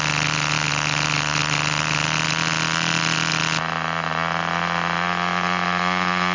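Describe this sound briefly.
Gotham Deezil model diesel engine, a tiny single-cylinder two-stroke compression-ignition engine, running fast on a test stand while its compression screw is worked by hand.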